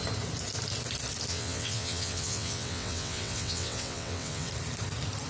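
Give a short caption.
Oat-crumbed chicken pieces deep-frying in hot oil: a steady sizzle with scattered crackles, with a few scrapes as the pieces are turned with a spatula and knife. A steady low hum runs underneath.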